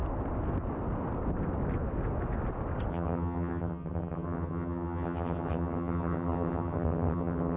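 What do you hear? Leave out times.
Loud, steady rush of whitewater rapids around a kayak, with water splashing over the boat and onto the camera microphone.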